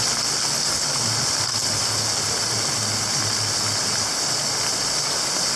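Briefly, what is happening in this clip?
Lawn sprinkler on a garden hose spraying water: a steady, even hiss.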